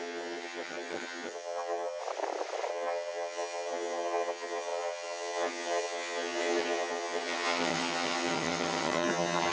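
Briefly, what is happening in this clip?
Heavy shorebreak waves breaking and surf washing up the beach.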